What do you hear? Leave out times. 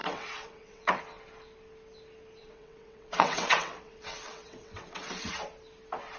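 Carrom striker and wooden carrom coins on a powdered board: a series of sharp clacks and short sliding swishes as the striker is flicked and hits and scatters coins, about eight in all.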